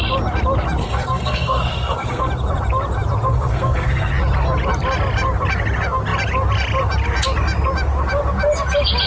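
A flock of geese honking over and over, many calls overlapping, with a steady low rumble underneath. A small bird chirps briefly at the start and again near the end.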